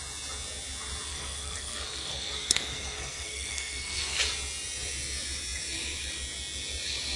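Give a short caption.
A steady low electrical buzz, with a few faint, irregular clicks.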